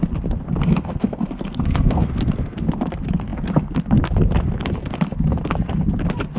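Horse's hooves clopping on the ground, several irregular strikes a second, over a steady low rumble.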